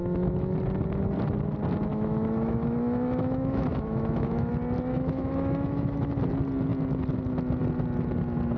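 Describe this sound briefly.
BMW S1000RR's inline-four engine accelerating hard.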